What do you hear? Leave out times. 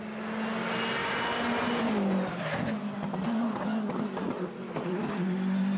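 Rally car engines at full throttle.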